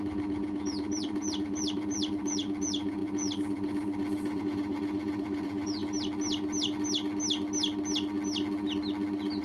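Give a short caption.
Domestic chicks peeping in quick runs of short, high, falling chirps.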